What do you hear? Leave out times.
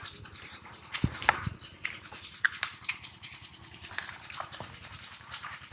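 Scattered soft clicks, taps and rustles from a freshly caught catfish being handled and unhooked on a plastic sheet on the bank, a few sharper ticks standing out here and there.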